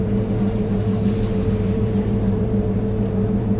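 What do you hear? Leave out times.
Steady low mechanical hum of bakery kitchen equipment running without a break, with a few faint light ticks from the knife and the fruit being handled on the steel bench.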